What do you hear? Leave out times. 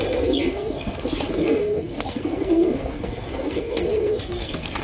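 A flock of domestic fancy pigeons cooing in overlapping low, wavering calls, with brief wing flaps and shuffling now and then.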